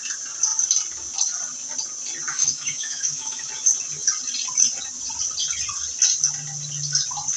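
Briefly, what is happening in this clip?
A brief clatter.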